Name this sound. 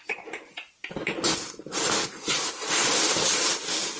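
scratching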